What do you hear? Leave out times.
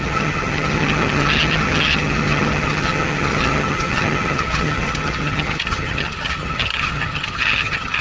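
Wind rushing over a helmet camera's microphone as a horse gallops, with the thud of its hooves underneath.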